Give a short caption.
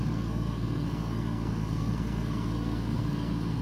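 JCB backhoe loader's diesel engine running at high revs while working its front loader bucket.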